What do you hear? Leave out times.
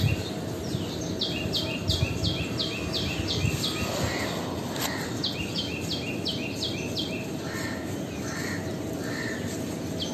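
Birds calling.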